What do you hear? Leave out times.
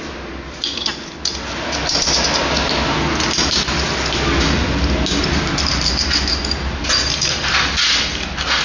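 Clicks and light clattering of pendant-lamp parts being handled: black cylindrical lamp housings picked up and set down, and a bulb being fitted into its socket.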